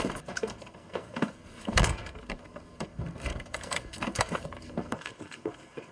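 Front door handle and lock being worked: a run of clicks and rattles, with one heavy thump about one and a half seconds in.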